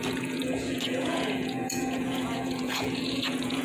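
A spoon stirring sauced rice and shredded chicken in a pan, with soft scrapes and a few light clicks against the pan, over a steady low hum.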